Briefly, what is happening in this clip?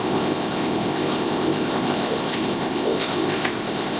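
Workshop machinery running with a steady hum and several steady tones.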